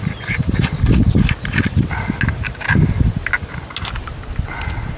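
Brass and PVC pipe fittings handled and fitted together by hand: irregular small clicks and clinks, with one sharp click about four seconds in.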